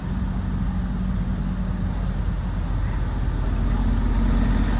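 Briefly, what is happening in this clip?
A motor vehicle engine running.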